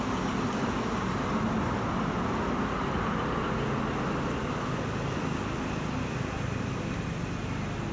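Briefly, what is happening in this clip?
Steady engine hum under a broad rushing noise, like road traffic running nearby.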